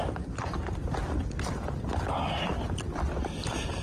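A hiker's footsteps on a dry, leaf-littered dirt and rock trail, short crackly steps at about two a second.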